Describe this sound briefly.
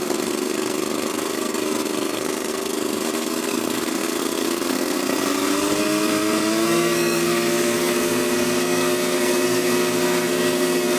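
Paramotor engine and propeller running at low throttle while warming up. The engine speed creeps up.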